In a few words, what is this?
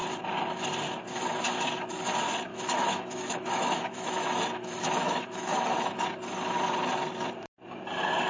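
wood lathe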